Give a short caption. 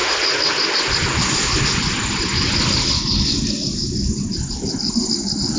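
Insects trilling steadily in a high, evenly pulsing chirr, over a low rumble of wind on the microphone.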